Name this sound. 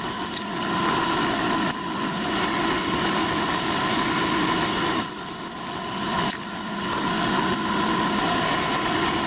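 milling machine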